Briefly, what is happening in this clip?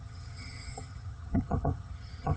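A few faint clicks and knocks over a low rumble, like handling noise close to a microphone in a small room.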